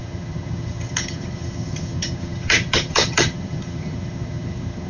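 Handling of a trading card in a clear rigid plastic toploader: one sharp plastic click, then four quick clicks and taps close together about halfway through, over a faint steady low hum.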